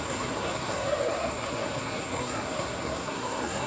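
Tractor diesel engines running hard and steady: a Mahindra Arjun and a Sonalika straining against each other in a tractor tug-of-war.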